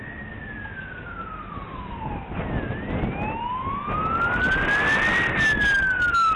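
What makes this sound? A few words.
siren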